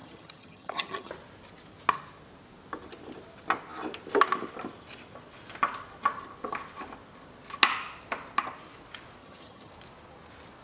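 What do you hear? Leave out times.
Irregular clinks, taps and knocks of tools and parts being handled at the engine's front end, as the lower timing-belt cover and crankshaft pulley bolt are fitted.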